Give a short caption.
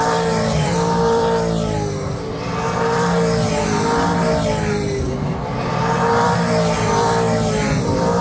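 V8 Supercars racing past one after another, their V8 engines loud, the pitch rising and falling as each car comes through.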